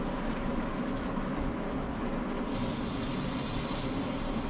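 A steady hiss from the pork mixture cooking in the wok; a little over halfway through, a kitchen tap is turned on suddenly and water runs steadily into the sink.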